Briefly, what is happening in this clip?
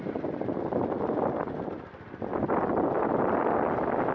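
Wind buffeting the microphone of a phone carried on a moving motorcycle on a rough dirt road, with the bike's engine running underneath. The rushing swells into louder gusts several times, and there are a few sharp knocks.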